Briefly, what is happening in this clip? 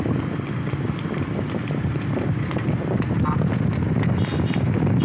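Heavy wind rumble buffeting the microphone at speed, over the hoofbeats of a running horse.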